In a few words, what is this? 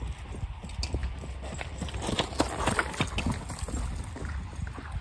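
horse hooves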